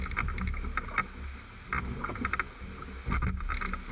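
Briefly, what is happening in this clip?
Whitewater rapids rushing and splashing around a wooden drift boat as it is rowed downstream, with wind buffeting the camera microphone in a heavy low rumble.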